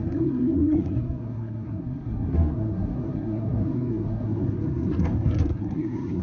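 Tigercat tracked harvester running hard, its diesel engine rumbling under a steady hydraulic whine that dips briefly a few times as the boom and harvester head swing into position. A few sharp knocks come a little past the middle.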